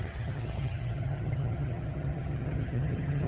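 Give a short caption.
Diesel engines of large sleeper coaches running as they move along the road: a low rumble that swells and drops back in stretches.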